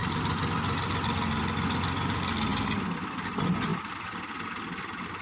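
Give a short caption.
Massey Ferguson 240 tractor's diesel engine working as it tows a trolley fully loaded with soil.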